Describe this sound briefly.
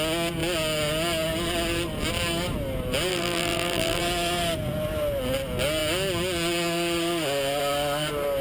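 Vintage 100cc two-stroke motocross bike engine revving hard under the rider.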